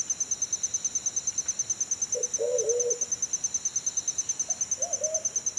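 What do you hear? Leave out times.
Wild pigeon cooing.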